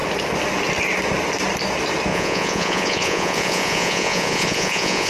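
Batter-coated snake gourd rings deep-frying in hot oil: a steady sizzle with scattered light crackles.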